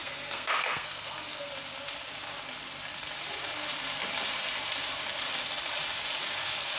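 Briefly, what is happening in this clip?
Onions, peppers and freshly added tomato pieces sizzling steadily in a frying pan.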